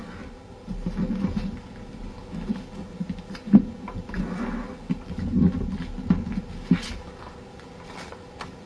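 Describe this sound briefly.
A sheet of paper being folded and creased by hand on a tabletop: irregular rustles, crinkles and soft taps as fingers press the folds flat, with a few sharper clicks.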